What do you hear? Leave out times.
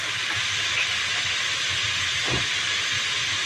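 A few light knocks and clatters of items being handled at a kitchen sink, over a steady hiss.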